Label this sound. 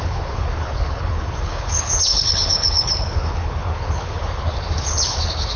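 bird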